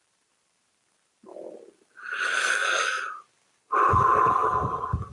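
A man taking a deep breath in, audible on the microphone, followed about a second later by a longer, louder breath out.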